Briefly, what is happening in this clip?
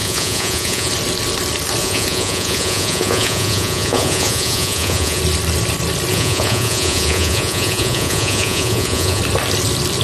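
Prawns frying in hot oil in a kadai, a steady sizzle. A few short scrapes and taps of a spatula against the pan come as the prawns are stirred.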